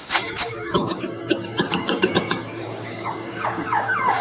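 Cockapoo puppy claws clicking on a hardwood floor in a quick run of sharp ticks, then puppy whining in short falling cries from about three seconds in.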